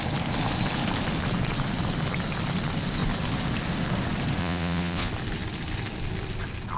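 Floured fish fillets sizzling and crackling in hot oil in a small frying pan.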